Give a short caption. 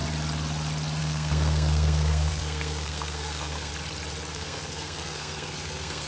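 Hot oil sizzling steadily in a Hamilton Beach professional-style deep fryer as catfish fillets fry, over a steady low hum.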